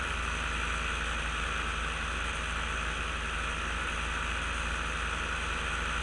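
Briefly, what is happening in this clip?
Paramotor engine running steadily in flight, with wind rushing over the helmet microphone.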